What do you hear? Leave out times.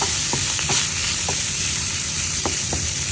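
Pieces of cuttlefish sizzling as they fry in a pan and are stirred with a wooden spatula, with light scattered taps.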